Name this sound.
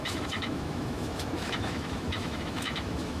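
puppy paws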